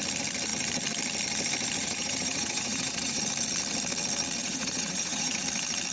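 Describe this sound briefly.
Homemade electromagnetic single-cylinder model engine running steadily at speed, its piston and flywheel going fast.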